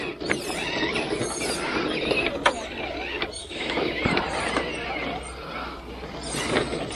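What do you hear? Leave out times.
Radio-controlled scale crawler's electric motor and gears whirring as it crawls slowly up a wooden slatted ramp, its tyres clicking and bumping over the boards.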